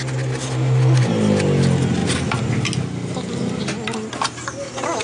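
Light clicks and taps of thin plywood pieces being handled and fitted together, over a low droning hum that swells about a second in and fades out after a few seconds.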